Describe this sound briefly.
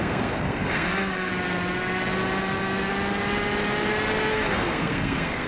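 AXN foam RC plane's electric motor and propeller whining, heard from aboard the plane.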